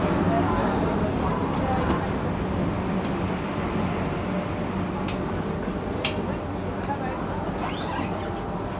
Gare de la Part-Dieu, Lyon, France - Platform ambience at the station
Trains annoucement, TGV coming on the Platform.
Tech Note : Sony PCM-M10 internal microphones.
France métropolitaine, France, July 2022